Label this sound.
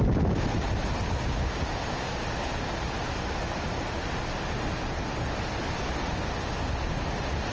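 wind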